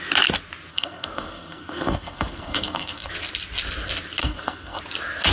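Serrated knife cutting into a cardboard mailer box: a series of short scrapes, taps and cardboard crackles, the sharpest a little after the start and near the end.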